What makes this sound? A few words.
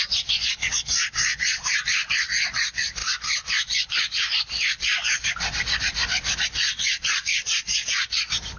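scrubbing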